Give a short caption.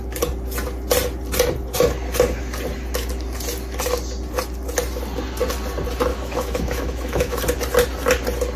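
Silicone spatula stirring a soft, wet mix of whipped topping, dry pudding powder and crushed pineapple in a stainless steel bowl.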